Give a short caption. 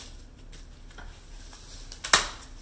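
Handling of a folded wagon's frame and fabric as its strap is undone.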